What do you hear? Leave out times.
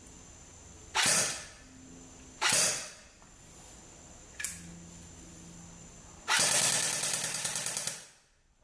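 Cyma CM.030 electric airsoft Glock 18C firing 6mm BBs into a chronograph.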